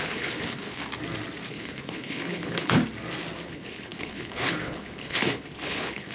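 A clear polythene bag crinkling and rustling as hands pull it off a weighing machine, with a few sharper crackles, the loudest about three seconds in.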